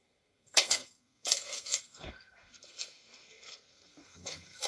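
A cat shoving shoes about in a pile on a wooden floor: a run of scrapes, rustles and light knocks as the shoes shift, the loudest knock about a second in.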